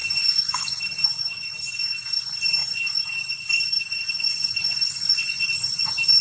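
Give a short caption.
A steady high-pitched ringing drone, with faint scattered rustles and clicks.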